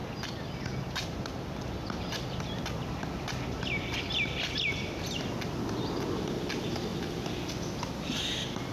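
A football being juggled, the ball tapping off the foot again and again in an uneven rhythm, roughly two to three touches a second.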